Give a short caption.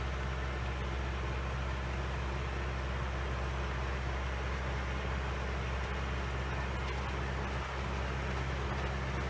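Antonio Carraro TRX 9900 tractor's diesel engine running steadily under load while its rear rotary tiller churns the soil.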